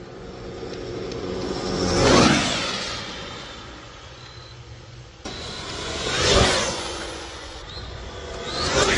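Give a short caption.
Traxxas Rustler-based RC drag car's brushless electric motor whining at full throttle in a series of high-speed runs. About seven separate passes, each a high whine that rises in pitch as the car accelerates and falls as it goes by.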